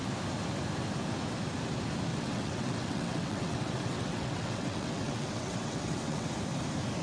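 Waterfall on a river in fast flood: a loud, steady rush of falling water.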